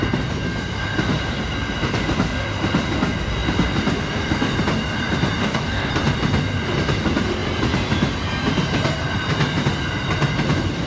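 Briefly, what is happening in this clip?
Freight train's container wagons rolling steadily past at a level crossing, wheels clattering over the rail joints with a continuous rumble.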